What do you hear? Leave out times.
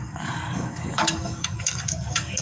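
Sharp metallic clicks and clinks of a hand wrench working the oil-strainer bolts under the engine.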